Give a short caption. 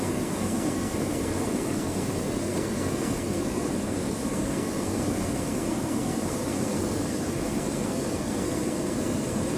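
Cessna 208 Caravan's single Pratt & Whitney PT6A turboprop engine and propeller droning steadily, heard inside the cockpit on final approach, with a thin high whine running on top.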